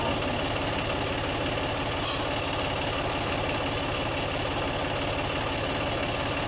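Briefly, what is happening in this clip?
John Deere tractor's diesel engine idling steadily, with an even pulsing throb. A couple of faint knocks sound over it.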